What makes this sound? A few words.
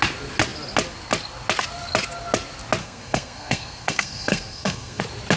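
machete chopping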